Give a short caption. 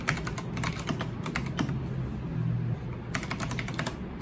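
Typing on a mechanical keyboard newly fitted with keycaps.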